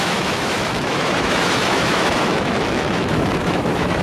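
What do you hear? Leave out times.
Speedboat running at speed: a steady engine drone under heavy wind buffeting on the microphone and the rush of water off the hull.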